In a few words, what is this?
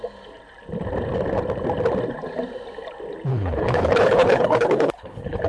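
diver breathing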